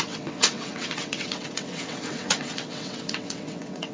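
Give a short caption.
Origami paper being folded and creased by hand against a tabletop: scattered crisp crackles and light taps, busiest in a few short spells, over a faint steady hum.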